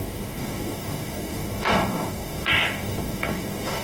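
A snooker shot: the cue tip strikes the cue ball with a sharp click about two seconds in, the cue ball clacks into a red under a second later, and two fainter clicks follow as the balls knock on.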